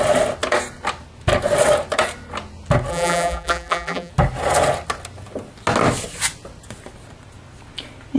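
Scotch ATG adhesive tape gun drawn across cardstock in several strokes, about one every second and a half, each a short dry whirr as the tape runs out, with a click at each stroke's end.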